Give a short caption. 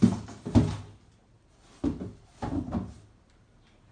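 Irregular knocks, clatters and rustles of someone moving about and handling things close to the microphone, with short pauses between them.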